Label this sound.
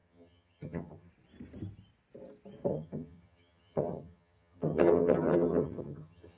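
knocking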